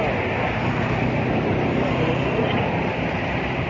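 Steady rumbling background noise with faint, indistinct voices.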